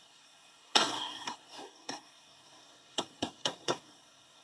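Metal perforated skimmer clinking against a steel kadhai while lifting fried potato fries out of the oil. There is a sharp clink at the start and another about half a second in, then a quick run of four clinks near the end.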